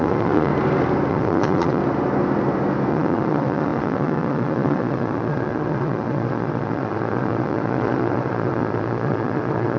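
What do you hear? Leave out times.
The diesel engine of a 2014 DAF LF55 truck running steadily at low road speed, heard from inside the cab along with road noise.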